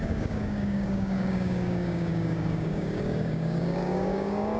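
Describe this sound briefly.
Superbike engine heard from an onboard camera at racing speed. The note drops as the bike slows for corners and climbs again under throttle.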